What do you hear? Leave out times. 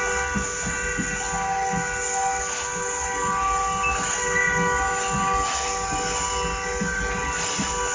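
Air horn of a PHA-20 diesel-electric locomotive, heard from inside its cab, sounded in three long blasts.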